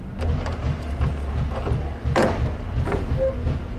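Metal door latch on an enclosed cargo trailer being worked open, small clicks and then a sharp clank about halfway through as the latch lets go, over a low steady rumble.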